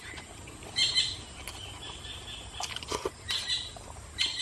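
Chewing and lip-smacking with scattered short wet clicks as food is eaten by hand, while a bird gives short chirping calls about four times.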